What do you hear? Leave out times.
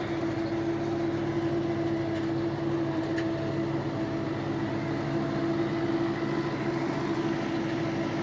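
HMT 5911 tractor's diesel engine running steadily under load while it pulls a Landforce 7-foot super seeder working paddy stubble, with one strong constant tone over the engine noise.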